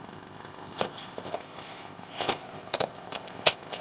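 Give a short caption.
A small boat motor running with a steady hum.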